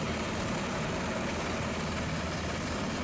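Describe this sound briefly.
Sikorsky Black Hawk helicopters running on the ground: a steady, loud turbine and rotor noise with a fast, low beat from the turning rotor blades.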